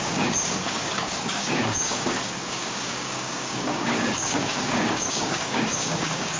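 Automatic corrugated boxmaker running, with clattering and knocking as corrugated sheets feed along its roller conveyor. A short high chirp recurs about once a second.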